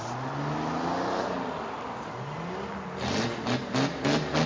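A car engine revving: one slow climb in pitch that then eases off, followed by a run of quick rev blips near the end. The car is a lowered Volvo estate.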